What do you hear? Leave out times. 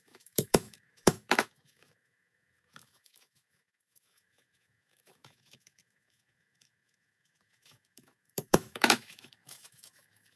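Leather and leatherworking tools being handled: scattered small clicks and rustles.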